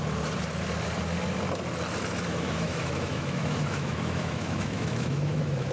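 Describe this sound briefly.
Off-road 4x4 SUV engines labouring through deep mud, their revs rising and falling with the throttle.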